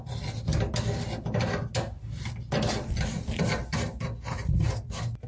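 Rubbing and scraping of white plastic sink-drain parts being handled and fitted together as a P-trap slip joint is worked into place, with cloth brushing close by, and a louder knock about four and a half seconds in.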